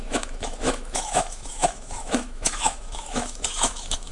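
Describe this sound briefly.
Shaved ice being bitten and chewed close to the microphone.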